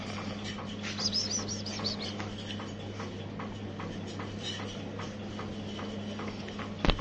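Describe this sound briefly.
Cats moving about on bare plywood.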